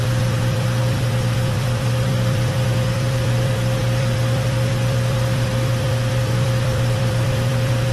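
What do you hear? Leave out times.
Steady low hum with a fainter, higher steady tone above it and a light background hiss, unchanging throughout.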